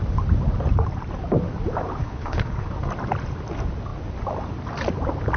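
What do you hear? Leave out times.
Kayak paddle strokes: soft splashes and water dripping from the blades, with a few sharper splashes, over a low steady rumble.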